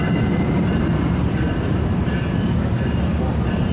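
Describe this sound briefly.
MARC bilevel commuter train arriving at a platform.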